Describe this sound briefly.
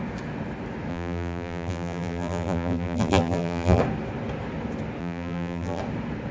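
Braided power-supply cables being handled and PCIe power connectors pushed into the sockets of an Antminer S9's hashboards: faint rustling with scattered small plastic clicks.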